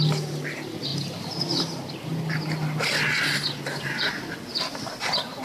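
A pit bull and a black labrador play-fighting: low growling that comes and goes, with short breathy snorts and scuffling.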